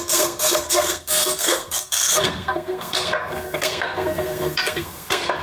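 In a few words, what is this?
tile cutter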